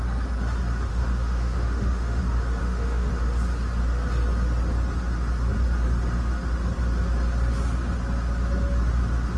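A 1993 ABB N5 light-rail car running steadily along the line: a continuous low rumble of wheels on rail, with a faint whine that drifts slightly upward partway through.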